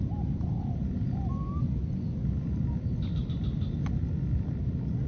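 Steady low rumbling outdoor background noise, with a few short, faint squeaks that rise and fall about a half to one and a half seconds in and a single click later on.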